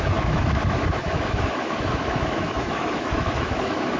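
Steady, low, uneven rumbling background noise.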